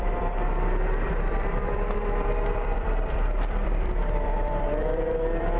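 CLAAS Arion tractor running steadily as it pulls a rotary hay rake, its engine note drifting slightly up and down in pitch over a steady low hum.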